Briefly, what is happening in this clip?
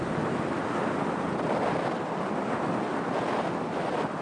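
Steady rush of wind on the microphone and water streaming past a moving motorboat, with the boat's engine droning low underneath.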